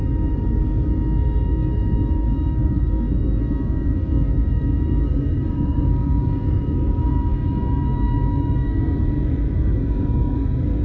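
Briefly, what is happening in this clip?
Jet airliner's turbofan engines heard from inside the cabin during climb-out, a steady low rumble with a steady high whine over it.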